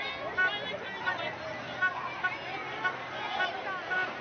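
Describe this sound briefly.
Parade street noise.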